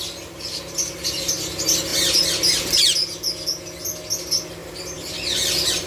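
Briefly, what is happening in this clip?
Caged Indian ringneck parakeets chattering and screeching.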